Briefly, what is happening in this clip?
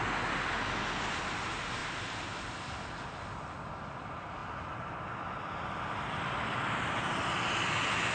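Airbus A320 airliner's twin jet engines on final approach: a steady rushing jet noise that grows louder as the plane nears and passes, with a high whine that falls in pitch as it goes by.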